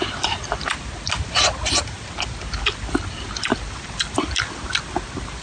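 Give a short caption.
Close-up eating sounds: a person chewing soup of fish and banana-tree stem.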